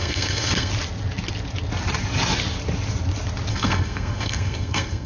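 Box cutter slicing through packing tape and cardboard on a shipping box, with a few sharp clicks, one about half a second in and two near the end.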